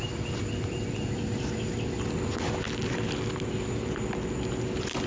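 Steady low outdoor background noise with a faint hum, broken by a few sharp clicks, the loudest about two and a half and five seconds in.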